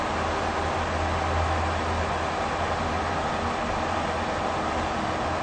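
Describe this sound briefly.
Steady engine and tyre noise heard from inside a moving vehicle's cabin while it drives through a road tunnel: a low, even hum under a constant rushing noise.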